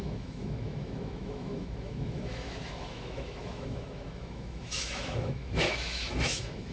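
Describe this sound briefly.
Sonny's car wash tunnel heard from inside the car's cabin: a steady low rumble.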